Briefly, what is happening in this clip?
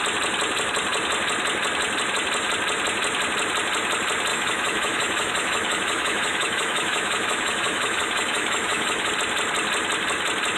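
Dodge Ram 5.7 Hemi V8 idling steadily with a constant fast knock, the sign of worn connecting-rod and crankshaft bearings.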